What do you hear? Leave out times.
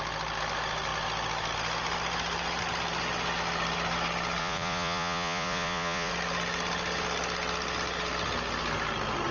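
1974 Case backhoe's diesel engine running, holding a steady pitch for a long stretch.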